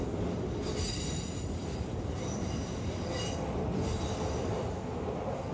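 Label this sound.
train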